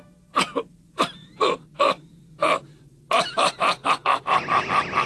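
A voice makes short, breathy bursts, about one every half second at first, then quickening to about four a second over the last couple of seconds, with a steady hiss underneath near the end.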